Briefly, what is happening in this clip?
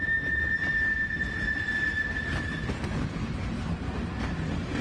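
Freight cars of a mixed train rolling past over a grade crossing, a steady rumble and rattle of steel wheels on rail.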